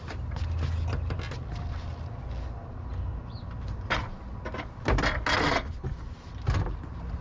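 A plywood bed panel being set down and slid into place on a wooden bed frame: a few knocks and a loud scraping clatter a little past the middle, with a last knock shortly after, over a steady low rumble.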